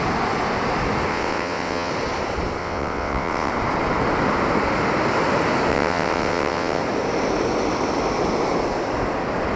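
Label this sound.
sea waves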